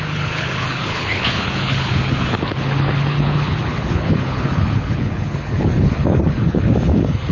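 45-inch five-blade ceiling fan running at speed, wobbling: a steady rush of air from the blades over a low motor hum, with a few faint ticks. The air turns into a fluttering rumble on the microphone in the last two seconds.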